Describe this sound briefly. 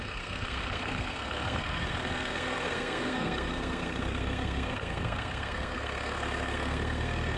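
Homemade 4x4 tractor's engine running steadily as it is driven with a loaded front-loader bucket, with a high whine over the engine that dips and rises in pitch.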